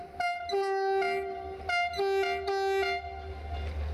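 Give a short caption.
Diesel locomotive 64-1000-0 sounding its two-tone horn again and again in a rhythmic show of short and long blasts, switching between a low and a higher note and sometimes sounding both together. The low rumble of the approaching train runs underneath.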